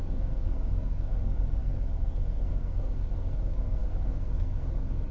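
Steady low rumble with a faint steady hum, unchanging throughout.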